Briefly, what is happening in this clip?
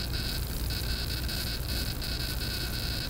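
Steady high-pitched whine with a low hum under it, broken by a handful of short high chirps from small garden birds at a bird table.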